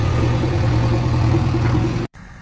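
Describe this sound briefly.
JCB 3DX backhoe loader's diesel engine running.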